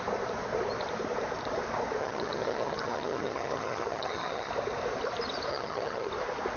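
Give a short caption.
Small rocky forest stream rushing and splashing over boulders in a steady flow, with short high chirps now and then.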